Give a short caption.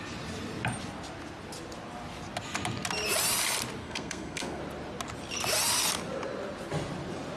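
Cordless drill/driver backing out screws in three short spurts.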